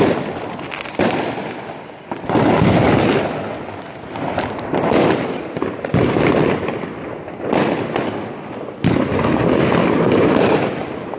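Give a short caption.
Fireworks going off in a steady barrage.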